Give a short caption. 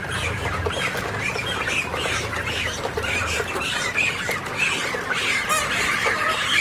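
A large flock of month-old broiler chickens, about a thousand birds, calling together: many short overlapping calls merge into a continuous din.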